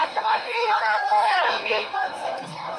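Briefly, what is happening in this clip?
Several voices at a soccer game shouting and chattering over one another, with no words clear.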